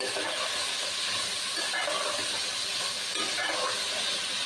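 A metal spatula stirring and tossing cauliflower and potato pieces in a metal pan over a steady sizzle of frying oil, with a few sharp scrapes and knocks of the spatula against the pan.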